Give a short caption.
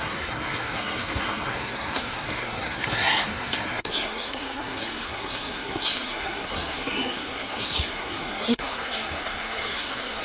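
Outdoor ambience.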